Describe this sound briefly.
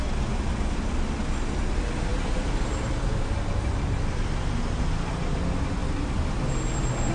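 Busy city street traffic: cars and heavier vehicles running past in a steady low rumble.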